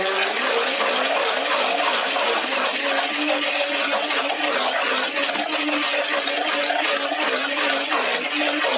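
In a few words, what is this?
immersion blender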